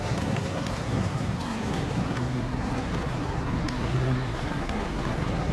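Steady rain falling on an open umbrella overhead, with many scattered sharp drop ticks over an even hiss and a steady low hum underneath.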